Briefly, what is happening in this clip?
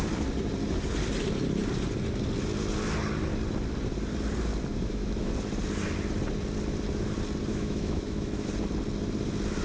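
Vespa PX 150's two-stroke single-cylinder engine running through a DRC Victory racing exhaust while riding.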